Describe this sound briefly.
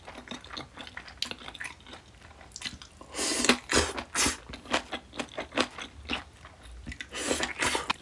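Close-miked chewing of crisp-skinned smoked duck.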